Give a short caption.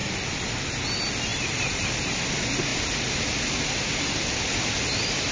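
Steady rushing, hissing noise, with a few faint short high chirps now and then.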